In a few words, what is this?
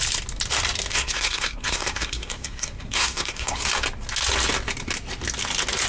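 foil wrapper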